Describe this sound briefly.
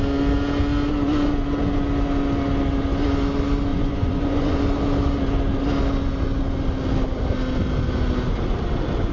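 Rieju MRT 50's two-stroke single-cylinder engine under way: cruising steadily.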